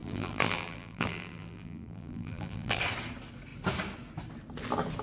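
Freestyle stunt scooter wheels rolling on a concrete floor with a steady rumble, broken by about four sharp clacks of the scooter hitting the ground.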